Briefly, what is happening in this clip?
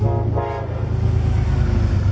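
Diesel trains rumbling through a station.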